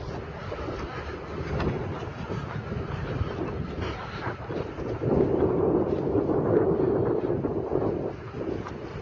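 Wind buffeting the camera microphone, a steady low rumble that swells into a stronger gust about five seconds in and eases off about three seconds later.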